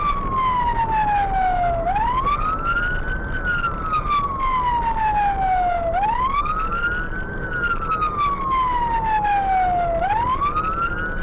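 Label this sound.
siren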